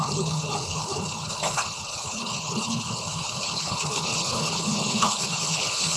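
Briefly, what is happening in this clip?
Steady kitchen hiss, like running water or food sizzling in a pan, with a low steady hum underneath and scattered sharp clinks of metal utensils against pans.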